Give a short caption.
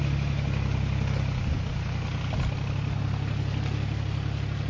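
An engine running steadily at an even speed, giving a low hum, with a few faint knocks here and there.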